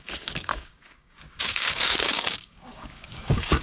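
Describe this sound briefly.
Gear being handled and packed by hand in a car's cargo area.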